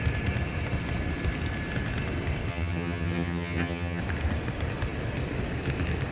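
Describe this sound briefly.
HO-scale model covered grain hoppers rolling past on model track: a steady rumble of the cars' wheels on the rails.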